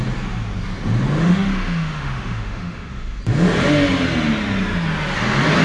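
BMW E92 325i straight-six petrol engine being revved while parked, its pitch rising and falling several times as the throttle is blipped, heard from inside the cabin. The engine runs cleanly with its thermostat and oil leak freshly repaired, and the owner calls it amazing.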